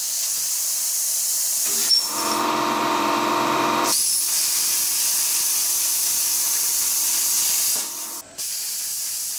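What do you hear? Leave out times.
Plasma cutter cutting through steel plate: a loud, steady high hiss in several long passes.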